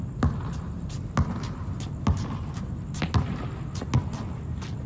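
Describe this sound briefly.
Basketball being dribbled on an outdoor hard court.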